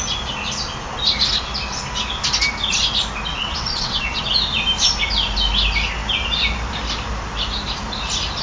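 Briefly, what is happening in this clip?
Small songbirds chirping and calling in many short, overlapping high notes, over a faint steady low hum.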